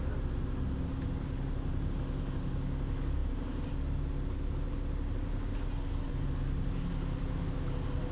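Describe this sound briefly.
Bus engine and drivetrain running on the move, heard from on board.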